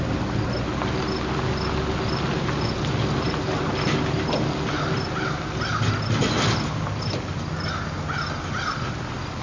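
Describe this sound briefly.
A crow cawing repeatedly.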